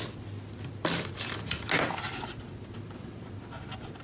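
Hands handling an opened thermal label printer's plastic housing: three short scraping, rustling noises between about one and two and a half seconds in.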